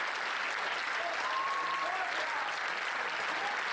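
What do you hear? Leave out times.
An audience applauding steadily after a tango performance, with voices calling out over the clapping.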